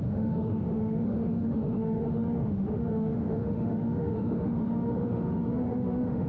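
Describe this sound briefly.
Speedway sidecar engine running hard at high revs, the pitch dipping briefly and climbing again several times, over a heavy low rumble.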